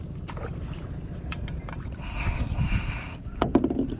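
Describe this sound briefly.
Crabbing from a small aluminum boat on a trotline: a steady low rumble runs under scattered knocks and clatter as crabs are scooped with a dip net and dropped into a plastic tub.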